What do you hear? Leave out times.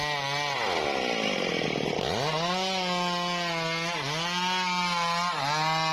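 Two-stroke Stihl chainsaw cutting into a tree trunk at high revs, its engine pitch dipping and recovering again and again as it bogs under the load of the cut.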